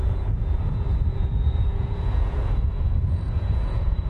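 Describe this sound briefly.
Boeing 767-300's twin turbofan jet engines running at taxi power: a steady whine with a thin high tone over a low rumble.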